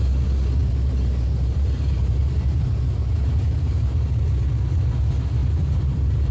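Passenger ferry's engines running at cruising speed, a steady low drone mixed with the rush of the churning wake. Near the end it jumps suddenly to a louder low rumble.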